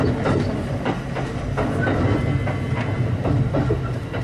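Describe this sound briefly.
Kintetsu 5800 series electric train running, heard from inside the car: a steady low rumble with an irregular run of wheel clicks over rail joints.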